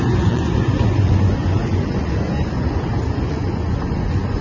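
Steady rumble of vehicle engines and outdoor noise as a convoy of pickup trucks and SUVs drives slowly through a gate.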